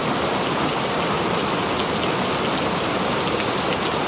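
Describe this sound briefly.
Steady sizzle of sliced garlic and red chilies sautéing in oil in a wok, with a few faint ticks.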